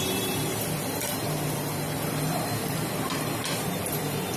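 Sliced onions just tipped into hot oil in a kadai, frying with a steady sizzle. A few sharp clicks against the pan come through the sizzle.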